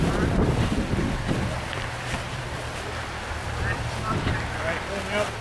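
Wind buffeting an outdoor microphone, with a thump about half a second in and a faint steady low hum under it for the rest.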